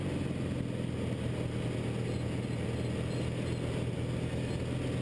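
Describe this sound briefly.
Racing lawn mower engine running hard and steady from the driver's seat.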